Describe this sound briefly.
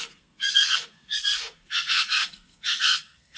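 Male satin bowerbird's courtship calls.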